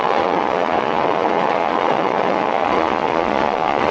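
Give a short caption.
Trains passing at speed through a level crossing.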